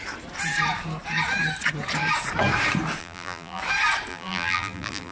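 Moose calves giving a run of short, repeated nasal calls while crowding at the fence to be fed, with faint human voices in the background.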